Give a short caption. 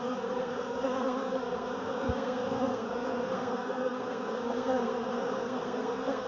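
A large mass of honey bees buzzing: a steady, unbroken hum of thousands of wings that cuts in a moment in.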